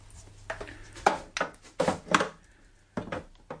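Plastic media tray of an Eheim Professional 3 2080 canister filter knocking and clattering against the canister as it is handled and lowered into place, with several short, irregular knocks.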